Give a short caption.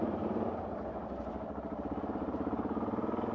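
Dual-sport motorcycle engine running under way, heard from the bike itself, its pitch rising and dropping several times as the rider works the throttle and gears on a dirt road.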